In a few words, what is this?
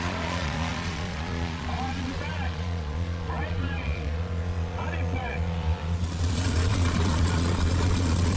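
car engine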